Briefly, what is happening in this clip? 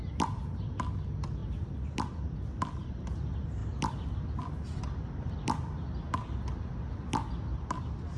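Chipmunk calling.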